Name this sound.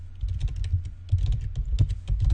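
keyboard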